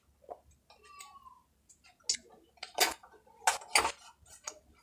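Thin plastic cups of drinking water being handled and squeezed: a string of sharp clicks and crackles, the loudest about three to four seconds in.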